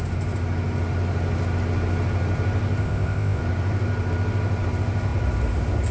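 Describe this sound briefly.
Interior drivetrain noise of a 2010 New Flyer DE60LF diesel-electric hybrid articulated bus with a Cummins ISL diesel engine, heard from inside the cabin while under way.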